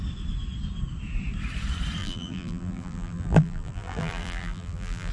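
Steady low rumble of wind on the microphone, with two short bursts of hiss and one sharp knock about three and a half seconds in.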